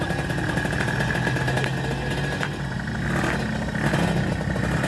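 Drag-racing motorcycle engine running and being revved on the start line.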